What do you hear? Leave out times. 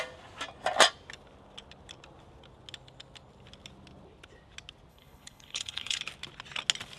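Rustling of bedding and gear.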